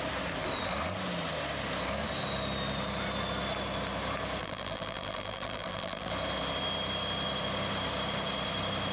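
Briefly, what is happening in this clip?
Turbocharged diesel engine of an International 466 Hot Farm pulling tractor running flat out under load.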